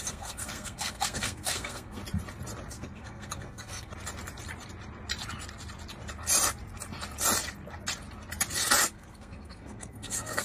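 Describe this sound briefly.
Close-up eating sounds: crisp bites of raw onion and green chili, wet chewing, and noodle slurping, as a string of sudden crunches and slurps.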